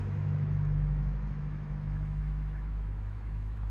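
A steady low mechanical hum of a running motor or engine, easing off slightly a little past halfway.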